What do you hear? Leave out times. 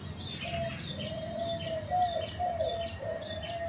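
A dove cooing in repeated phrases of several low, arched notes.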